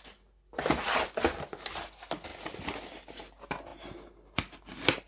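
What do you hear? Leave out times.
RC kit packaging being opened and handled: a box and plastic bags of small parts rustling and crinkling in irregular bursts, with a few sharp clicks.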